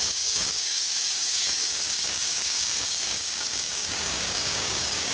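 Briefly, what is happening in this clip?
Handheld CUT50DP plasma cutter torch arc hissing steadily as it cuts through metal.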